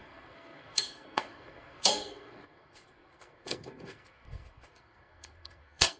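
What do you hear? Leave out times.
Valve cover being fitted to the cylinder head of an air-cooled VW Type 1 engine, its wire bail clip levered into place: a run of irregular metallic clicks and knocks.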